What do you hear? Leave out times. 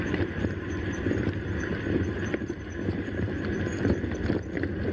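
Mountain bike rolling down a dirt road: steady tyre and wind noise on the camera microphone.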